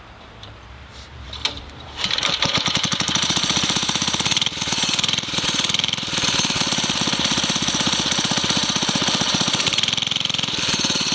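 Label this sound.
small engine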